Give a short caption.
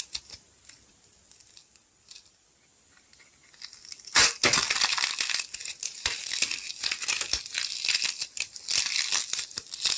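Hands squeezing and tearing apart blue clay coated in gold glitter flakes, making crinkly tearing and crackling.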